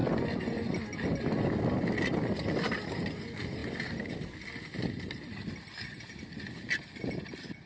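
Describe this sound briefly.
Two-horse team pulling a disc harrow through tilled soil: hooves, harness and the harrow's metal discs and frame clanking and rattling, with many short clinks.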